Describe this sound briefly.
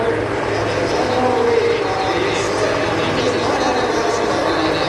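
Caterpillar diesel engine of a late-1950s FWD Wagner four-wheel-drive tractor running steadily, with no revving, as the tractor sits and manoeuvres after its pull.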